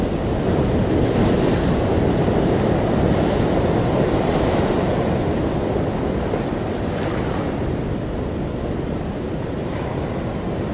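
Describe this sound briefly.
Steady rushing noise that swells and eases slowly.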